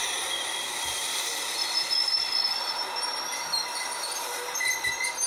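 Amtrak bi-level passenger cars rolling past close by as the train comes into the station, a steady rush of wheels on rail. From about one and a half seconds in, thin high-pitched wheel squeals join it.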